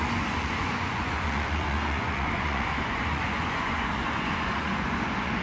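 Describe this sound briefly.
Steady rumble of road traffic.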